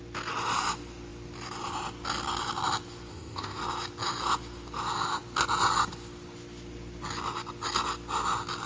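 Fine-point permanent marker drawing on paper: faint, short scratchy strokes, about a dozen in irregular bursts, with a run of quicker strokes near the end.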